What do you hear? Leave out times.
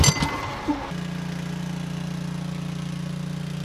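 The small engine of a skid-mounted pressure washer clatters in a few bursts as it is started.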